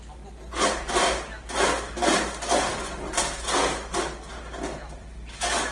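Turkish Angora cat scratching at cat litter in a plastic tub to bury its waste: a run of gritty scraping strokes, about two a second, starting about a second in.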